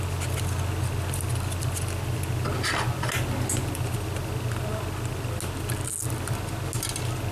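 Scattered light clicks and ticks of metal tweezers and fingertips on a smartphone's metal frame and the small loudspeaker module being worked loose, starting about two and a half seconds in, over a steady low hum.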